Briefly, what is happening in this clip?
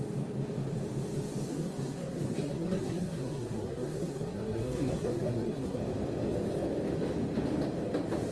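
Interior running sound of a Nishitetsu 5000 series resistance-control electric train at speed: a steady rumble of wheels on rails under the traction motors' hum, with occasional rail-joint clacks.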